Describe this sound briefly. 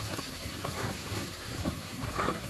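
Passenger train coaches running past at speed close by: a steady rumble of wheels on rail with a rapid, irregular clatter over rail joints, and a rush of air.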